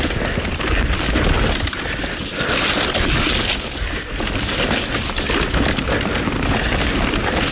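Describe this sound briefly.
Mountain bike riding noise on a dirt forest trail: tyres rolling over soil and roots, the bike rattling, and rumbling wind on the camera microphone, swelling and easing with the terrain.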